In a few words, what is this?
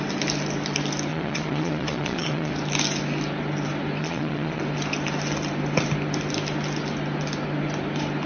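album pages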